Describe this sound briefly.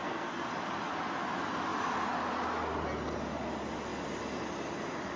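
A Canadian Pacific train rolling by, a steady rumble and clatter of the cars.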